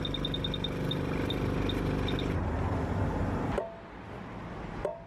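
Coin-op forecourt tyre inflator's keypad beeping in short high pips as its button is pressed to set the pressure, a quick run of beeps and then a few spaced ones, over a steady machine hum. After about two and a half seconds this gives way to a quieter hiss with two sharp clicks.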